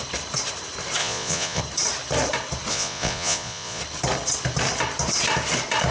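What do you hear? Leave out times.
Dough being kneaded by hand in a stainless steel bowl: an irregular run of thumps, knocks and rattles from the dough and the metal bowl, with a few louder knocks.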